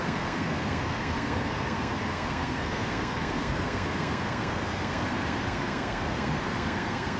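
Steady, even rush of water pouring over the dam, unchanging throughout.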